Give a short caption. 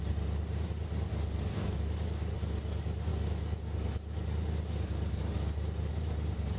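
Supercharged small-block Chevrolet V8 with a top-mounted blower idling steadily.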